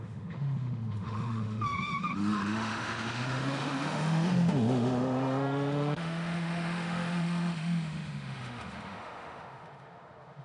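Rally car engines running hard at full throttle as cars pass at speed, with pitch climbing and dropping through gear changes. A brief high squeal comes about two seconds in. The sound jumps abruptly to another car about six seconds in and fades away near the end.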